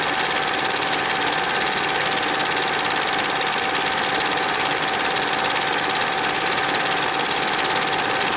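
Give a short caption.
Cine film projector running: a steady mechanical whirr and rapid clatter with a constant hum-like tone, unchanging throughout.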